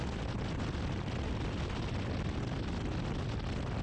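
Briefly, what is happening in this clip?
Zenos E10R's turbocharged four-cylinder engine running hard on track, heard from the open cockpit and mixed with steady wind rush over the microphone.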